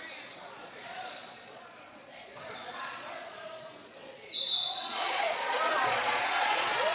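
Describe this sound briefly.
Basketball being dribbled on a hardwood gym floor, with sneaker squeaks and spectators talking, echoing in the hall.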